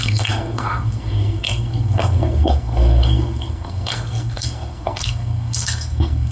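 A child chewing orange chicken close to the microphone: faint, irregular crunchy clicks and mouth sounds.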